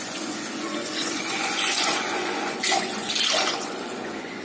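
Water poured into a steel tumbler, then tipped from the tumbler into a pressure cooker of tomato masala, in a few short splashing pours.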